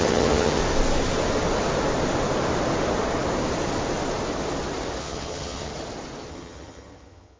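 Steady rushing wind, an even hiss across all pitches that fades gradually to silence by the end.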